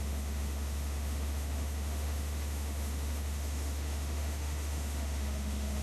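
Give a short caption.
Large band sawmill running with a loud, steady deep hum as a big trembesi (rain tree) slab is pushed through the blade.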